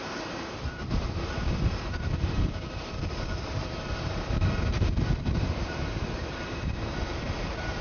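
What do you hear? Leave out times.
Boeing 767-300 airliner's twin jet engines at takeoff climb power, a loud low rumble that swells and fades unevenly as the plane climbs away.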